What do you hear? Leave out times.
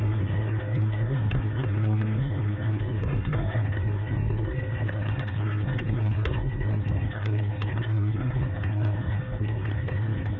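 Steady, loud low rumble of a rig being pulled along a road by a running dog team, unbroken throughout.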